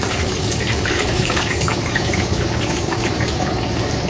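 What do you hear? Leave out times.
Raw potato slices deep-frying in a pot of hot oil.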